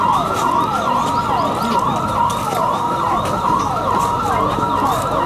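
Emergency vehicle siren in a fast yelp, its pitch rising and falling about three times a second over a steady tone.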